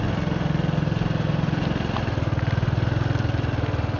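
A small motorbike engine running steadily at low speed, an even low putter with no change in pitch.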